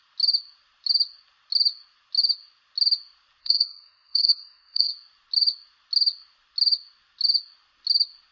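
Cricket chirping: short, high chirps repeating evenly, about one and a half a second.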